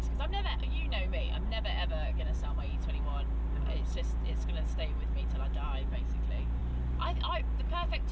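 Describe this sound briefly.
A man and a woman talking over the steady low rumble of a McLaren 570S Spider on the move with its roof down.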